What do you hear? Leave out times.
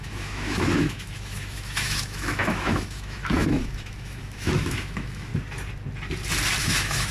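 Unpacking a tower fan from its cardboard box: crinkling of the clear plastic bag around the fan, mixed with scattered knocks and thumps of cardboard and the fan body being handled.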